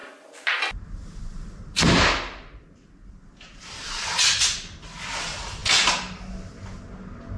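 Mark 3 slingshot rifle fired three times into a ballistic gel block: three sharp cracks about one and a half, four and five and a half seconds in, the first the loudest.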